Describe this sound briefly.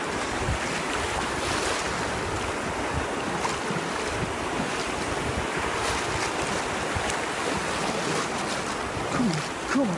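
Shallow surf washing and foaming over a rocky shore, a steady rush of water close to the microphone, with wind buffeting the microphone.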